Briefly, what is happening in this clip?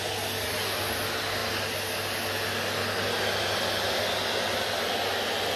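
Numatic Henry XL NVR370-11 tub vacuum cleaner running steadily as its floor tool is pushed over a laminate floor, with a steady low hum under the rushing of the suction.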